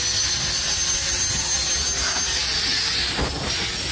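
Slipway cable winch driven by a six-cylinder Fuso diesel through a gearbox, running with a steady high-pitched whine over a low rumble while hauling a boat up the slipway. Near the end the whine drops in pitch and fades as the boat reaches the top, with a single knock.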